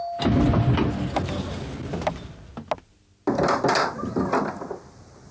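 Elevator arrival chime, one short steady tone, then the elevator doors sliding open with a rushing rumble. A second rush with a few clicks follows about three seconds in.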